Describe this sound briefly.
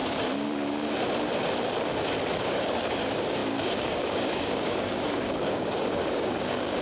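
Honda CRF450 single-cylinder four-stroke dirt bike engine under way, revving up and down again and again as the throttle is worked, over a steady hiss.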